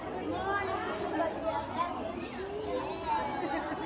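A crowd of people chatting at once, many voices overlapping with no single speaker standing out.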